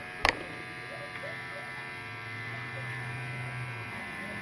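Cordless rechargeable pet clipper running with a steady electric buzz, with one sharp click about half a second in.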